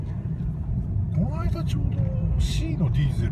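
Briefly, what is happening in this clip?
Mazda Demio XD's 1.5-litre turbo-diesel and road noise heard from inside the cabin.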